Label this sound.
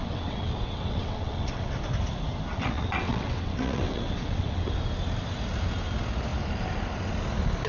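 vehicle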